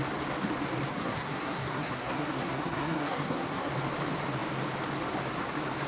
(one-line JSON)
{"title": "Gutsbezirk Reinhardswald, Deutschland - Steinköhlerpfad Mühlbach 02", "date": "2012-06-05 16:48:00", "latitude": "51.42", "longitude": "9.57", "altitude": "289", "timezone": "Europe/Berlin"}